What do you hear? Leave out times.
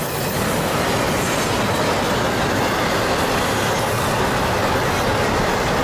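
Intermodal freight train's container well cars rolling past: a steady, loud rumble and rattle of steel wheels on the rails.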